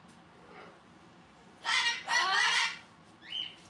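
A pet parrot gives a loud call about two seconds in, lasting about a second, then a short high whistle near the end.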